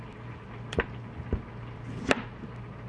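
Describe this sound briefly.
Chef's knife chopping tomatoes on a cutting board: about six separate knife strikes on the board at irregular spacing, over a steady low hum.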